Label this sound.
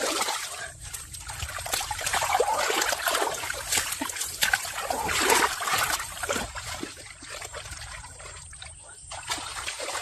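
water splashing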